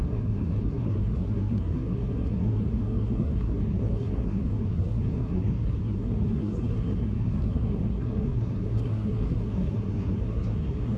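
Steady low rumble of a Boeing 717-200's engines and cabin noise, heard inside the economy cabin.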